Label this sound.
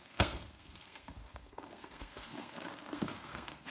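cardboard box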